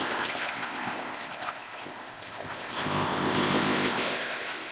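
Small waves washing onto a rocky shore: a steady hiss that swells about three seconds in and fades again.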